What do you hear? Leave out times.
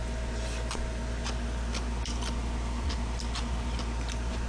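Chopsticks and a spoon clicking and scraping against a plate of fried rice: scattered, irregular light clicks, a few sharper than the rest, over a low steady hum.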